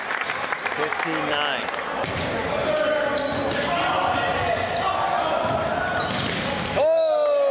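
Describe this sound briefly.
Indoor volleyball being played in a gymnasium: sharp smacks of the ball being passed, set and hit, sneakers squeaking in short bursts on the hardwood floor, and players and spectators calling out, all echoing in the hall.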